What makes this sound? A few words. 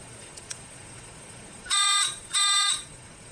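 buzzer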